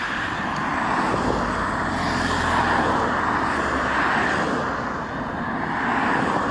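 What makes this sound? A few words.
car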